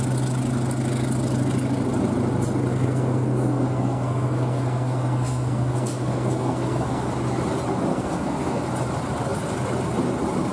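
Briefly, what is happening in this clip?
A diesel passenger train running close by, with a steady low engine hum over rumbling rolling noise as its coaches move past slowly.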